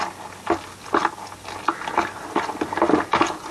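A utensil stirring a wet grated-beetroot and egg filling in a bowl, working the eggs in: short, irregular wet strokes, a few a second.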